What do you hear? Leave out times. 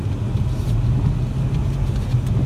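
Inside a car cabin while driving slowly over snow: a steady deep rumble of engine and tyres, with a few sharp clicks and knocks now and then.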